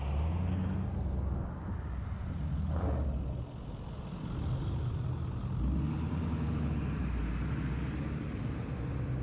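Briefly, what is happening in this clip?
A car's engine and exhaust heard from a hood-mounted camera while driving, the engine note rising and falling with the throttle, over steady wind and road noise.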